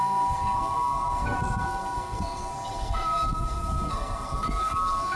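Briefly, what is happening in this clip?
Wind chimes ringing.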